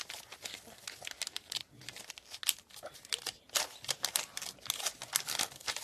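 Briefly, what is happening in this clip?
A sheet of lined notebook paper being folded and creased by hand into a paper fortune teller: irregular crinkling and rustling with many short crackles, coming and going.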